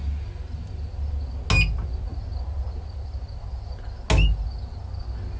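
Two sharp clicks about two and a half seconds apart, each with a brief high beep: the remote switch of a Cen-Tech power inverter being toggled, and the inverter beeping in answer.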